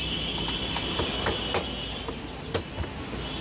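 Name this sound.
car horn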